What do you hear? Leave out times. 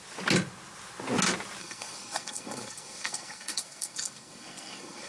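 Keys jangling.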